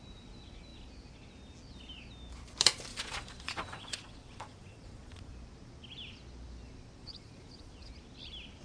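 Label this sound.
bird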